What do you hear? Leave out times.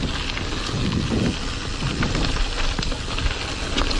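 Mountain bike rolling fast over a gravel and dirt singletrack: tyres crunching and crackling over loose stones, with the bike rattling and wind rumbling on the microphone.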